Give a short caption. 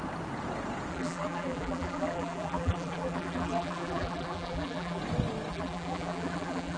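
Bus diesel engine idling steadily, with people's voices chattering in the background.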